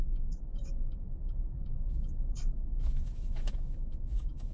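A car driving on a road, heard from inside the cabin through a dashcam: a steady low rumble of engine and tyre noise with scattered small clicks and rattles, growing noisier with sharper clicks after about three seconds.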